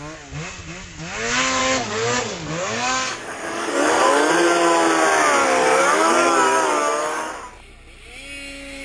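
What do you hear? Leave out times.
Snowmobile engines revving up and down with the throttle, the pitch climbing and falling again in several bursts.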